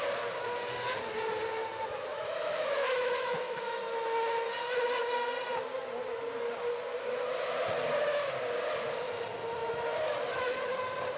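2010 Formula 1 cars' 2.4-litre V8 engines running at high revs through a slow corner, the pitch dipping and rising again as cars brake and accelerate out. Engines stay audible throughout.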